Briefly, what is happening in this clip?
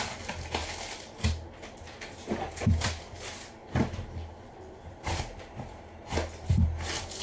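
Cardboard trading-card box and foil-wrapped card packs being handled and set down on a table: scattered irregular taps and knocks.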